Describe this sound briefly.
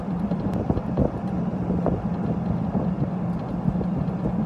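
Wind buffeting the microphone over the steady drone of a moving pickup truck's road and engine noise, with a few irregular bumps.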